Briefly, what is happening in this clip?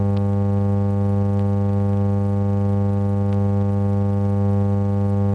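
Steady electrical hum, a low tone with a ladder of evenly spaced overtones that never changes. It is the background hum on the soundtrack of a silent archive film.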